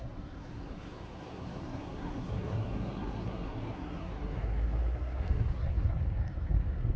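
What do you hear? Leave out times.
A car being driven, with engine and road noise.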